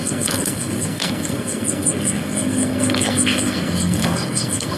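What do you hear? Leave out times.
Scissors snipping and crackling among leaves and soil in a plant pot, a close run of sharp clicks and rustles.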